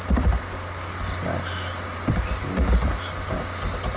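A few keystrokes on a computer keyboard, dull separate taps spaced irregularly, over a steady low hum.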